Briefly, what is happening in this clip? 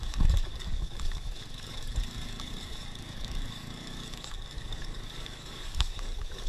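Two-wheel-drive off-road motorcycle's engine running while riding, its pitch rising and falling with the throttle.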